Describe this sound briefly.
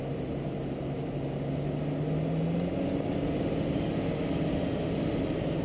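Jeep TJ engine running as it drives along a dirt trail.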